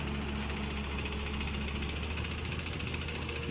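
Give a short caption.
Diesel engines of a hydraulic excavator and a farm tractor running steadily as the excavator loads sand into the tractor's trolley.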